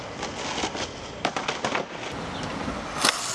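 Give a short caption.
Skateboard wheels rolling on concrete, with sharp clacks of the board hitting the ground.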